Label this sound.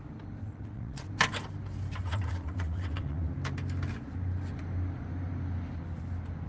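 impact wrench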